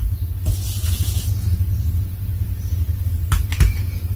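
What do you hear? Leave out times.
Soft, scratchy brushing as an ink blending brush is dabbed and rubbed over a plastic stencil on card, with a few light taps, over a steady low hum.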